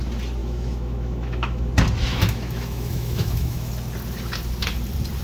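Back door being unlocked and opened: clicks from the deadbolt and knob, a louder knock about one and a half seconds in, then a few lighter knocks and clicks over a steady low hum.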